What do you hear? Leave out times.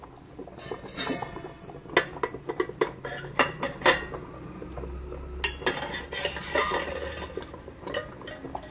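Stainless-steel lids and plates clanking and scraping as they are lifted off a steamer pot, with a heavy stone mortar moved off the lid. The clanks come irregularly.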